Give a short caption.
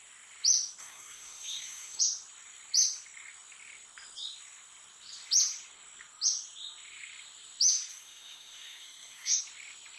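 Forest ambience.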